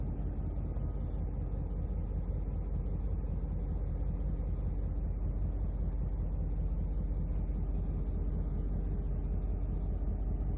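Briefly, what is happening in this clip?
Stationary train locomotive running steadily, a continuous low engine hum.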